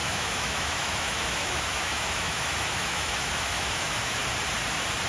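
Steady, even rushing noise with no pitch or rhythm.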